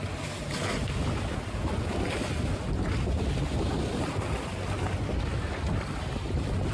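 Wind buffeting the microphone over the rush of sea water along a sailing yacht's hull, rising and falling unevenly.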